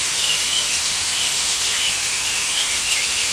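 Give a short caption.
A large number of songbirds calling together in a dense, unbroken chorus of short chirps and chatter, over the steady hiss of a heavy downpour.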